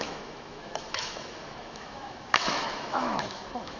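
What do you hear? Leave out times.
Roller hockey play heard from the helmet: hockey sticks clacking together and slapping the puck, a series of sharp, irregular knocks that echo around the rink, over the steady roll of inline skate wheels on the rink floor.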